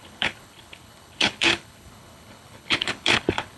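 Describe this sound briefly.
Irregular small clicks and short scrapes of a die-cast toy car being handled and rolled across a plastic car-wash playset, with pauses of near silence between them.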